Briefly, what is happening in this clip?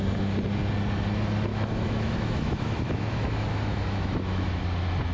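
Twin-turbocharged Nissan 350Z's 3.5-litre V6 engine under way, its pitch rising and falling again and again as it accelerates and eases off, over steady road and wind noise.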